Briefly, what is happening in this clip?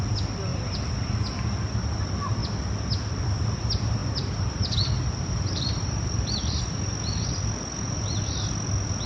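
Lakeside ambience.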